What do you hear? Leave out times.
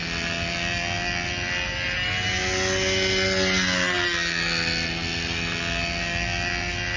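PA .65 two-stroke glow engine of a control-line Tempest 2 stunt plane running at steady flying speed as the model circles. Its note swells and rises in pitch as the plane comes round.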